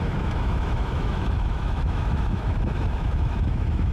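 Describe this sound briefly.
A steady hum while a car is filled at a gas pump.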